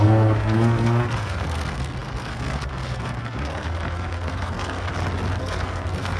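Yamaha TMAX scooter's parallel-twin engine pulling, its note rising for about the first second, then settling to a steady low hum under a loud rush of wind noise on the microphone at riding speed.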